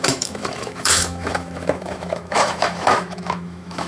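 Snap-off utility knife cutting open a small cardboard blind box: a string of short scrapes and clicks, with one longer scrape about a second in.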